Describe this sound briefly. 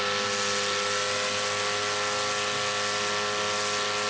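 Ford Escort's engine held at high revs in a tyre-smoking burnout.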